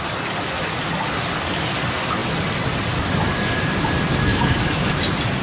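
Rain falling steadily, a soft, even hiss of drops.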